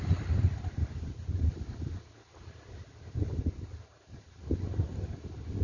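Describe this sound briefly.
Wind gusting over the microphone on the seashore: a loud, uneven low rumble that swells and eases.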